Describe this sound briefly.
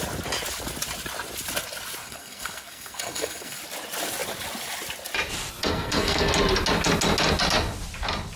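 Dairy cows at a trough in a wet yard: trickling and splashing water and the animals shifting about.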